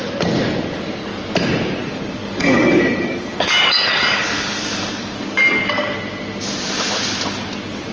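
Hand hammer striking on a blacksmith's anvil, several separate blows roughly a second apart, some leaving a high metallic ring.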